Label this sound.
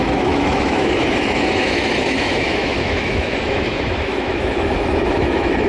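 freight train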